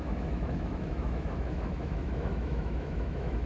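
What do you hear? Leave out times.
Two diesel locomotives, a TEM2 leading, pulling a freight train away at low speed.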